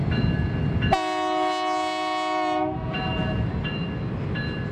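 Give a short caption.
BNSF diesel locomotive approaching and passing.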